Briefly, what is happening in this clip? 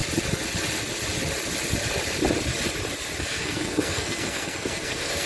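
Strong gusty wind buffeting the microphone with an uneven low rumble, over the steady hum of a large quadcopter's propellers as it holds position against the wind.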